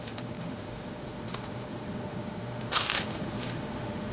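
Plastic soft-bait packages crinkling and rustling in the hands, in scattered short bursts with a louder crinkle about two and a half seconds in.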